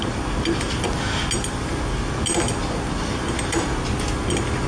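Light metallic clicks and ticks, a few scattered seconds apart, from a small screw being turned back into a hydraulic floor jack by hand. The loudest click comes about two and a half seconds in.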